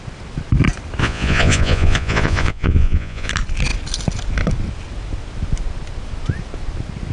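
A quick run of sharp, irregular knocks and clatters, densest in the first half and thinning out later, as a freshly caught blue peacock bass is unhooked and handled in the boat.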